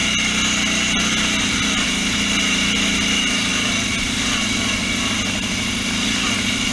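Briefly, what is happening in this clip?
ATV engine running steadily as it is ridden, its pitch changing little.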